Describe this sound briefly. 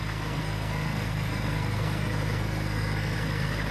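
1992 John Deere 318 garden tractor's air-cooled Onan two-cylinder engine running steadily while its front-mounted snowblower throws heavy wet snow.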